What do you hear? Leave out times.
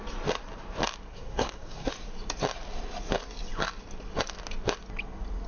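A person chewing a mouthful of mixed seeds.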